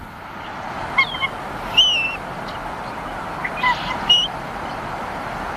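Bald eagles calling: about half a dozen short, high-pitched chirps, several falling in pitch, the loudest about two seconds in, over a steady rush of wind.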